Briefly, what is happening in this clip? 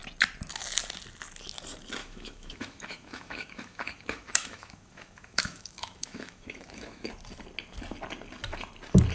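Close-up crunching and chewing of crisp deep-fried snacks, with sharp crackles as the fried coating is bitten.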